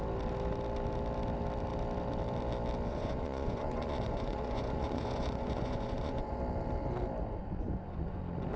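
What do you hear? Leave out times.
Kymco Racing S scooter's single-cylinder four-stroke engine running hard around a track.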